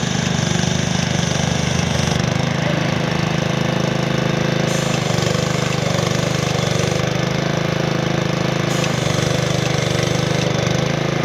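Small petrol engine of a road line-marking paint machine running steadily at constant speed, fading out near the end.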